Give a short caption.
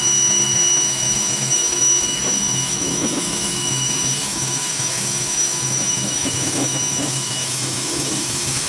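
Greenworks pressure washer running steadily, its motor whining at a constant pitch under the hiss of the high-pressure water jet striking the steel bed of a pickup truck.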